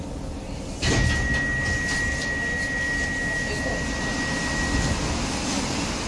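Inside an EG2Tv Ivolga electric train standing at a station: a clunk about a second in, then a steady high-pitched beep held for about four seconds, the train's door-closing warning signal, over a low rumble.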